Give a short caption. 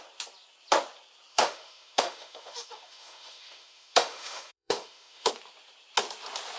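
Palm frond stalks being chopped with a blade.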